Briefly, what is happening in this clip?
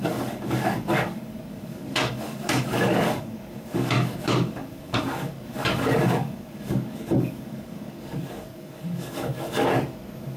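A cloth scrubbing the plastic lining inside a freezer compartment in short, irregular strokes.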